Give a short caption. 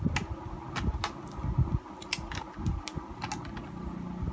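Handling clicks and knocks of laptop hardware: a hard drive is set into its bay and the plastic bottom cover is pressed back on, giving scattered sharp plastic clicks and dull thumps. A steady fan hum sits under them.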